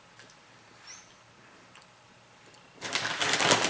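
Near quiet for about three seconds, broken by one faint, short rising squeak about a second in. Then a plastic bag of shredded mozzarella crinkles loudly as it is picked up and shaken over the pizza.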